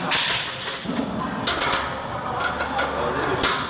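A few sharp clicks and knocks over a steady background hiss, with a short hissy burst about a third of a second in and the loudest, a single sharp knock, near the end.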